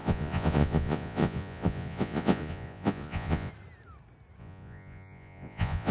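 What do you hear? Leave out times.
Fireworks display.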